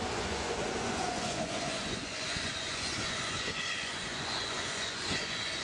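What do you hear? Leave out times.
Locomotive-hauled passenger train passing at speed.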